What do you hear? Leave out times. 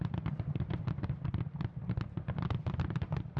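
Aerial fireworks shells bursting in a rapid, nonstop barrage. The bangs follow so closely that they run together into a continuous low rumble, with sharp cracks on top.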